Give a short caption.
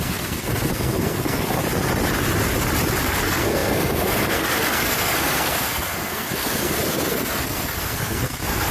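Wind buffeting the microphone of a camera carried by a moving skier, mixed with the hiss of skis sliding over packed snow.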